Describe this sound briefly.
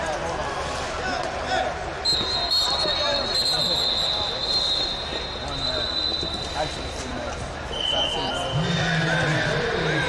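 Busy wrestling-tournament hall: shouting voices of coaches and spectators and thuds of wrestlers on the mat, with long, shrill referee whistle blasts several times.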